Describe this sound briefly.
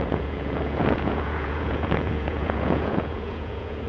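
Motorcycle engine running under way, with wind buffeting the microphone in repeated loud gusts over the engine.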